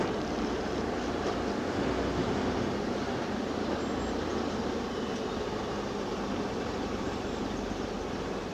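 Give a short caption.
Mercedes-Benz Arocs tipper truck with a semi-trailer driving slowly, its diesel engine running steadily at low speed.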